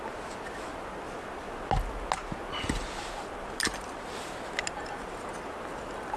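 A knife blade chopping into a stick of resinous fatwood: three sharp strikes, two in quick succession about two seconds in and a third near four seconds, with a couple of faint clicks after.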